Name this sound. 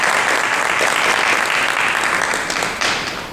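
applause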